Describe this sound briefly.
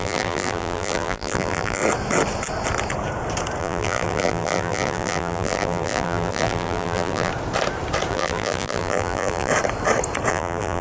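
North American beaver gnawing a tree trunk, its incisors scraping and chipping the wood in runs of rapid crunching clicks with short pauses between them.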